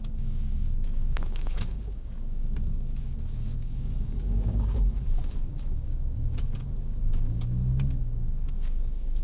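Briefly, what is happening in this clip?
Car cabin noise while driving: a steady low engine and road rumble, with light metallic jingling and a few sharp clicks.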